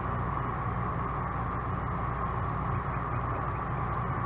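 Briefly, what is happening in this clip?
Steady hiss and hum from a nest-box camera microphone.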